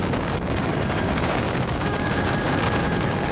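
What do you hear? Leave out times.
Wind rushing over a phone microphone and road noise from a car driving along a highway, loud and steady. Faint thin tones come and go above the noise.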